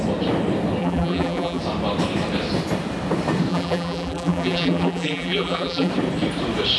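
JR Kyushu YC1 series hybrid railcar running, heard from inside the cab: a steady low running hum with continual clicks and knocks as the wheels cross rail joints and the points into the station. A few short high-pitched sounds come through about four and a half and six and a half seconds in.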